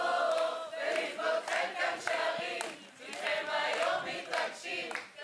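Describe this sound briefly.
A mixed group of men and women singing together in Hebrew, choir-style.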